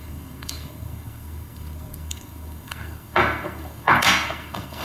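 Small plastic GoPro mount parts being handled. A light click comes first, then two short plastic clatters, about half a second apart near the end, as pieces are set down on the table.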